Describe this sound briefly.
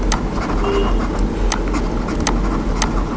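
Stylus writing by hand on a tablet or pen display: irregular light ticks and faint scratching as the words are written out, over a low steady hum.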